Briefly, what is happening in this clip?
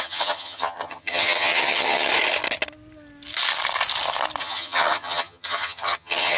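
Handfuls of live snails poured into a metal pan lined with leaves.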